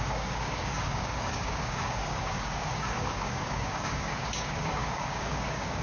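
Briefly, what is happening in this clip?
Steady rain-like hiss with scattered sharp clicks, like drops landing.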